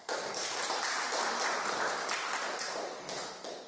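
A small audience applauding: a dense patter of hand claps that starts suddenly and dies away near the end.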